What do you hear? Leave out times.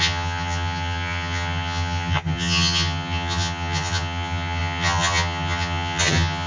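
Brake pads sliding and seating into the stainless steel abutment clips on a front caliper bracket: a few light metallic clicks and clinks.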